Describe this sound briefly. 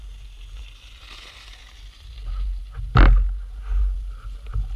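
Low wind rumble on the microphone outdoors on a snowy trail.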